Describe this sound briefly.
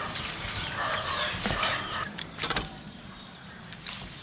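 Raw octopus being kneaded and scrubbed by hand in a steel bowl of water: wet squelching and slapping.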